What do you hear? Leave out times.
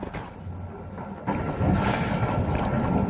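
A yacht's inboard engine running while its wet exhaust spits cooling water out over the side, splashing and gurgling at the outlet. This is the sign that the raw-water cooling is pumping through and leaving the boat as it should.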